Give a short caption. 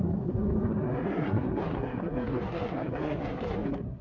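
Gusts of wind buffeting the camera microphone with an uneven low rumble.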